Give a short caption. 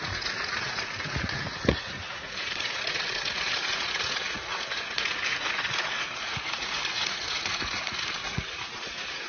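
Battery-powered Trackmaster Charlie toy train running along its plastic track with a steady, hissy running noise. A few sharp clicks break in.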